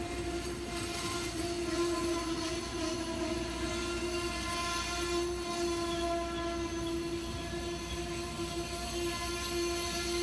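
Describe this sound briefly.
Amtrak passenger train arriving at a station.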